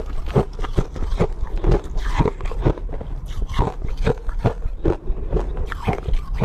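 Close, loud crunching of clumped crushed ice being bitten and chewed: a quick run of sharp, brittle cracks, two or three a second.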